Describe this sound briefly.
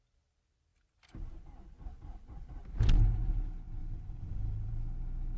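Ford Sierra 2.0 DOHC four-cylinder engine on a winter cold start.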